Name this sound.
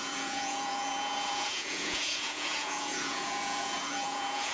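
vacuum cleaner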